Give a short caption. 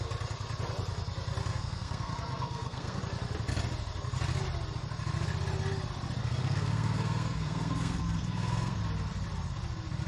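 Tractor engine running steadily.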